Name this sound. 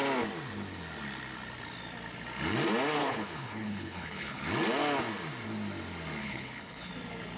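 car engine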